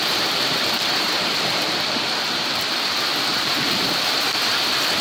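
Heavy rain pouring down in a thunderstorm, a steady even hiss of rain on surfaces heard through a half-open window.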